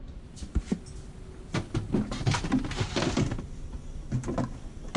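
Refrigerator door open and things being moved on its shelves: a string of knocks and clatters as a plastic food container and other items are shifted and set down, with one more knock near the end.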